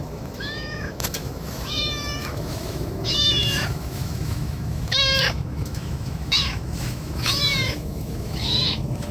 Sound effects > Animals
This is my cat meowing She is elderly and is greeting me as I arive home
meow, cat, purr, feline, greeting